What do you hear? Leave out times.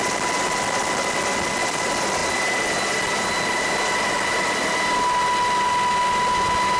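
Loud, steady in-flight cabin noise of a Coast Guard MH-60 Jayhawk helicopter with the side door open: a wide hiss of rushing air and turbine noise with a constant high whine.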